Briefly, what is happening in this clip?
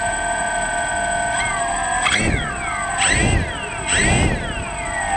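DJI Phantom quadcopter's motors and propellers whining steadily while hovering low over the ground. Several times the pitch swoops up sharply and falls back as the motors speed up to hold position, each with a gust of prop wash.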